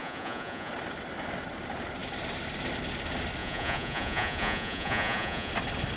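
Kubota combine harvesters' diesel engines running steadily, growing a little louder about halfway through.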